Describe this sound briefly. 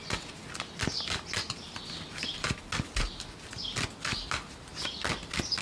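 A deck of tarot cards shuffled by hand, one packet slipping against another.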